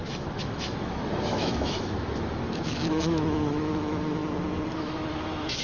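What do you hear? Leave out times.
Bumblebee buzzing as it works rose blossoms.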